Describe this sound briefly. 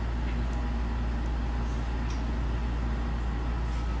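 Steady low rumble with a constant hiss of background noise, unchanging throughout.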